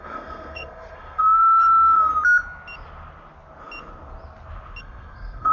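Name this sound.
beeper collar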